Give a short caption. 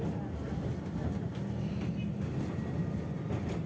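Tatra T3E tram running along the track, heard from on board: a steady rumble of wheels on rails, with a few clicks as the wheels pass over rail joints.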